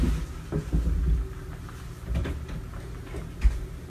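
Light handling noises of trading cards and their packaging: a few soft, scattered clicks and taps, the sharpest one near the end.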